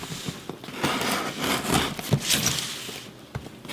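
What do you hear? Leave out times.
A knife blade slitting and scraping along the packing tape on a cardboard box, in a series of scraping strokes.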